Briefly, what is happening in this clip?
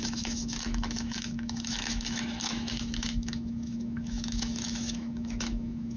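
Thin clear plastic card sleeve being handled, giving faint, irregular crinkling and crackling throughout. A steady low hum runs underneath.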